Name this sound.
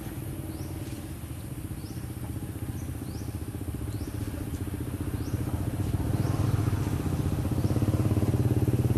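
engine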